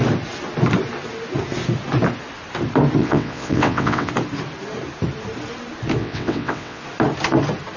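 Wooden floor loom clacking and knocking as it is worked: irregular sharp wooden knocks from the frame, heddles and beater, the loudest about two and a half seconds in and again near the end.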